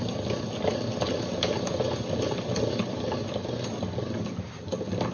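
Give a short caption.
Pasta machine's spaghetti cutter running a sheet of firm dough through its rollers and cutting it into thin strands.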